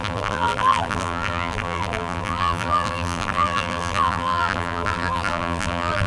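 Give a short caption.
Short shouts and calls from young players and spectators on a football pitch, many brief overlapping cries around a goal, with wind rumbling on the microphone.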